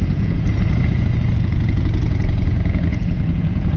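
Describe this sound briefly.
Harley-Davidson Forty-Eight's air-cooled V-twin running at low revs as the bike slows from town speed nearly to a stop, with road and wind noise.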